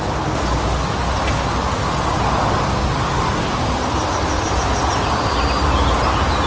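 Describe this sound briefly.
Steady outdoor meadow ambience, an even hiss of field noise.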